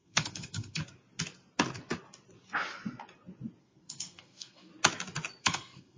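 Computer keyboard typing in short runs of quick keystrokes with brief pauses between them.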